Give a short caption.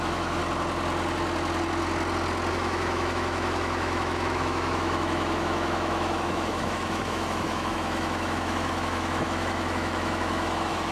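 John Deere 4.5-litre diesel engine of a towable air compressor starting up.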